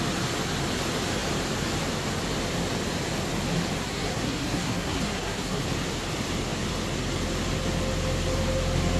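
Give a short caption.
Loud, steady rush of a waterfall plunging into a rock pool.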